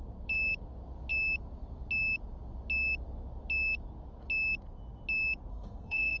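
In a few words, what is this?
drone beeper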